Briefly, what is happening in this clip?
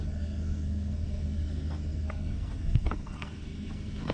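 Stray cats meowing.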